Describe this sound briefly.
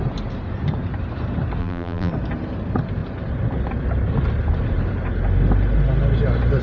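A road vehicle driving, a steady low engine and road rumble.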